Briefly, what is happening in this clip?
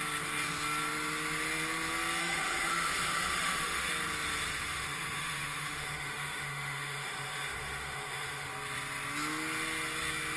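Snowmobile engine running at varying throttle, its pitch rising and falling in waves.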